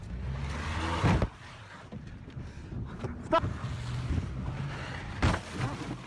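Car running with a low, steady hum, broken by three sudden loud bangs about a second and a half, three and a half and five and a half seconds in, like blows or a slam against the car.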